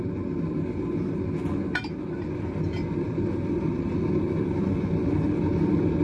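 Steady low roar of a gas forge burning, growing slightly louder, with one sharp metal clink about one and a half seconds in.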